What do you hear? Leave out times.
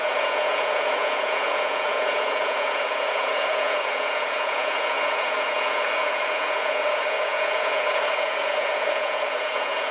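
Vertical milling machine running, its face mill cutting a metal block: a loud, steady machining noise with a constant whine over the grinding of the cut, starting suddenly at the outset.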